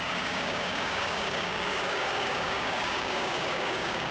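Loud, steady jet noise from several F-15D Eagles' twin Pratt & Whitney F100 turbofan engines at takeoff power, afterburners lit.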